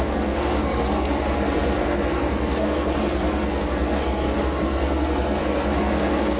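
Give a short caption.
Truck-mounted sewer vacuum and jetting equipment running steadily, a loud, even drone with a strong low hum, as it vacuums out the storm-drain outfall pipe.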